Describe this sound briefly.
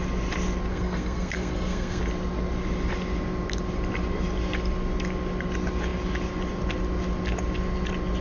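Close-miked chewing of soft lobster ravioli, a run of small wet mouth clicks and smacks, over a steady electrical hum.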